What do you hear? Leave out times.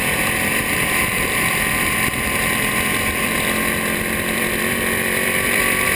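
2007 Ducati Monster S4RS's Testastretta L-twin running through Termignoni exhausts under riding load, its pitch climbing as the throttle opens and falling back as it closes.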